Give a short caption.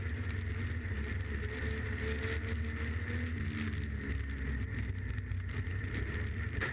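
Streetstock race car's engine running hard under racing load, heard from inside the cockpit: a loud, heavy rumble whose pitch rises and falls again and again as the throttle is worked around the oval.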